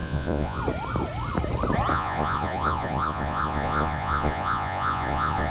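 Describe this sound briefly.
Police motorcycle siren. It rises quickly and falls away slowly in long wails.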